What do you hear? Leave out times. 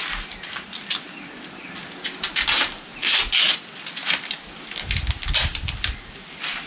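Adhesive tape pulled off the roll in several short ripping bursts and torn, among clicks and knocks of the canoe's parts being handled.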